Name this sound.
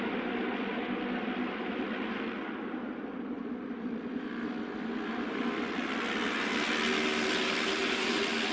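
motorcycle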